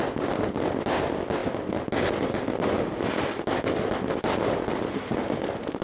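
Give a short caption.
Fireworks and firecrackers going off in a continuous barrage, many bangs and crackles overlapping with no break.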